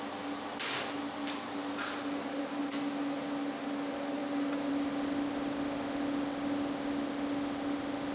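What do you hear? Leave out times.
TIG welding arc humming steadily at one pitch.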